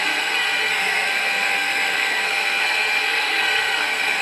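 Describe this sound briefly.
Metal lathe turning a part under CNC control, with stepper motors driving the cross slide and carriage. It makes a steady whine with several high tones that holds even throughout.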